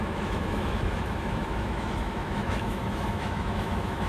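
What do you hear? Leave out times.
Handling sounds of plastic floral tubes being set into a plastic rack.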